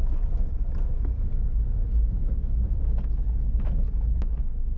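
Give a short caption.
A Land Rover engine running with a deep, steady rumble, with a few light clicks over it.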